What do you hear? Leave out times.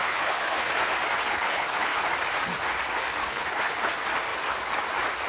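Audience applauding steadily: dense clapping from a full auditorium.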